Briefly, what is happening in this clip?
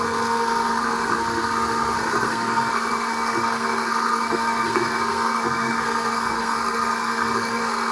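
Electric oil extractor pump running steadily, a constant motor hum with a whir, sucking the old engine oil up out of the engine through a tube.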